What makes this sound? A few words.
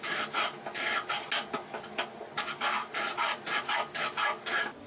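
hand plane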